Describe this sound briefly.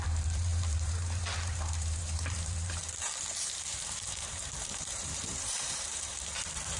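Lamb intestines (kokoreç) sizzling over a wood fire, with a steady hiss and scattered crackles.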